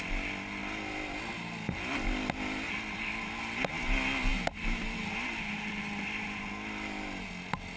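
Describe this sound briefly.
Motocross bike engine heard on board while riding a dirt track, revving up and easing off again and again.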